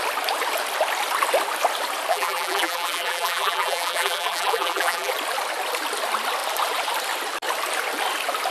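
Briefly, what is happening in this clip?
Shallow stream flowing steadily over its bed, an even rush of water with fine trickling and small gurgles.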